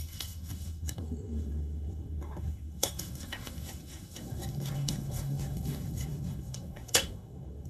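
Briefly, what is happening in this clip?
Small screws being driven with a hand screwdriver into a projector's metal chassis: light scattered metallic clicks and ticks.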